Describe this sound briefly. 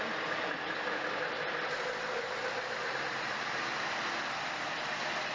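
Heavy diesel truck engine idling steadily, the Scania S 730's V8.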